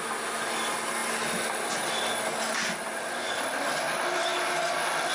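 Electric-motor-driven cutter head of a home-built can crusher and copper cutter running in, growing gradually louder as it is brought up to full speed. It is turning with less drag as it beds in.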